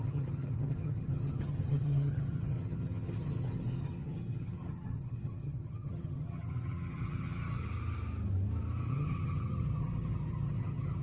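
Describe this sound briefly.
Lada 2107 with a swapped-in 2-litre Fiat engine, driven hard on a race track: the engine revs rise and fall through the corners. The tyres squeal through several long stretches of cornering.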